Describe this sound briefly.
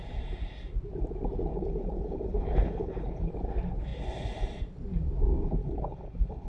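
Scuba diver breathing through a regulator underwater.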